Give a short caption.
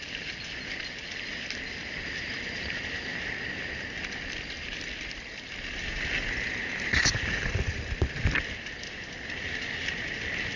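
Mountain bike riding over a rough dirt trail: tyres rolling and the frame and chain rattling, over a steady high-pitched drone.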